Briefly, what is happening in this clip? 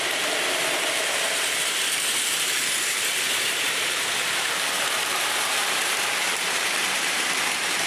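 Many battery-powered Plarail toy trains running at once on plastic track: a steady, dense whir and clatter of small motors, gears and wheels on plastic rails, swelling now and then as a train passes close by.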